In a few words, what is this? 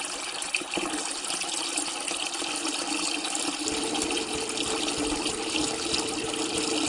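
pouring water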